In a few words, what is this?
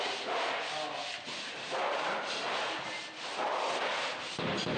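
scraping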